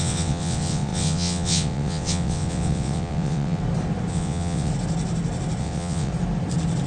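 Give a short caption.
Graphite pencil scratching on drawing paper in quick sketchy strokes, coming in spells with short pauses between them.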